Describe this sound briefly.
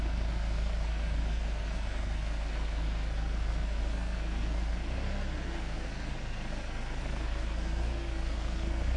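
Clark 3-ton forklift engine running steadily while its hydraulics raise and turn the ingot clamp.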